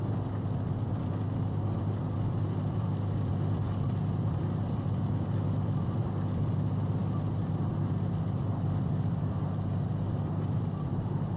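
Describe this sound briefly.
Cab noise of a box truck cruising at highway speed, about 62 mph: a steady, unchanging low drone of engine and road noise.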